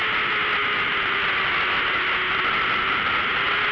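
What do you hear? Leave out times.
Heavy wind rush over an onboard camera at racing speed, with a 600cc sport bike's engine running at high revs underneath.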